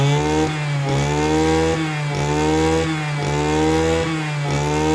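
Ranee (Robin) 302 30cc brush cutter engine running at high speed, revved up and down about once a second.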